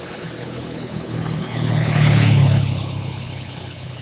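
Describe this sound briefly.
An engine passing by.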